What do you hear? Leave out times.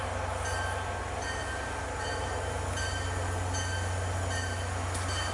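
MBTA commuter rail train passing close by at speed, its diesel locomotive's deep engine rumble building as it comes and the coaches running past.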